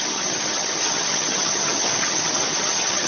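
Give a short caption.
Stream water rushing steadily, an even hiss with no breaks.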